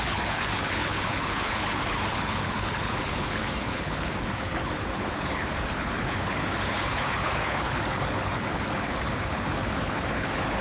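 Steady city road traffic: a constant rumble and hiss of passing vehicles, with light regular clicks from about four seconds in.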